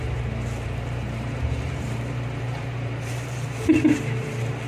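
A plastic drinking glass pressed into mashed potato balls on a metal baking pan, knocking sharply twice against the pan about four seconds in and once more near the end, over a steady low hum.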